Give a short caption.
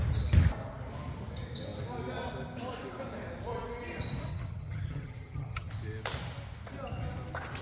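Basketballs bouncing on a hardwood gym floor during warm-up, with voices echoing in a large sports hall.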